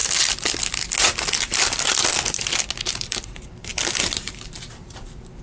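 Foil trading-card pack wrapper being torn open and crinkled by hand: a dense run of sharp crackles for about four seconds, then one more short crinkle about four seconds in.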